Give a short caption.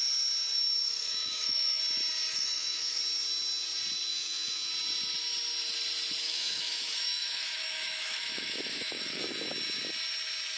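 Radio-controlled scale model Hughes 500 helicopter flying, its motor and rotors giving a steady high-pitched whine whose pitch sweeps up and down as it passes.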